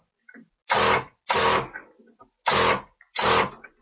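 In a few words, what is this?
pressure washer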